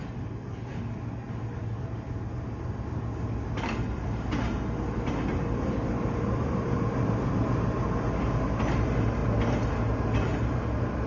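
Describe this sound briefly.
Diesel-electric locomotive moving slowly past at close range.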